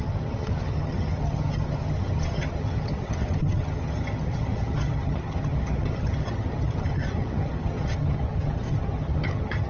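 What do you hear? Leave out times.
Scattered light clicks, taps and short scrapes of small parts and hand tools being handled, at irregular intervals with a few sharper knocks.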